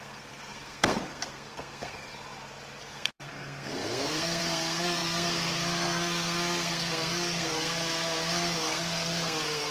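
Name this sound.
chainsaw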